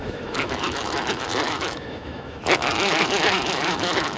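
Fishing reel working under the load of a large hooked blue catfish: fine, rapid ratcheting in two stretches, the second beginning with a sharp click.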